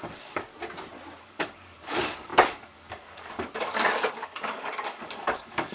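Short knocks, clicks and rustling of kitchen items being handled at the counter, the loudest a pair of knocks a little over one and a half seconds in.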